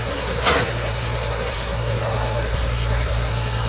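Hitachi excavator's diesel engine running steadily with a low hum as the machine crawls down a steep sandy slope on its tracks.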